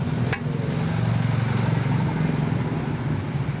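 Road traffic: a motor vehicle's engine rumbling past, swelling through the middle and easing off. A single sharp click about half a second in.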